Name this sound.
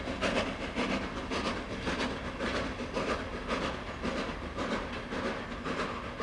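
train wheels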